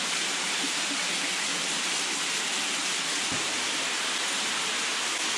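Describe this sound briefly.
A small underground waterfall splashing steadily down a limestone cave wall, an even hiss of falling water, with a few soft knocks underneath.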